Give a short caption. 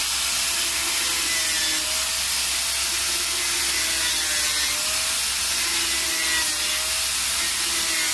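Small electric grinder cutting the rough excess edge off a fibreglass helmet shell: a steady grinding noise with a motor whine that dips and recovers again and again as the disc bites into the material.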